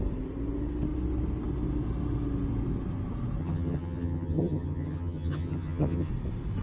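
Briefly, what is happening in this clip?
Car cabin noise while driving slowly: a steady low rumble of engine and tyres, with a faint tone that rises and falls in pitch.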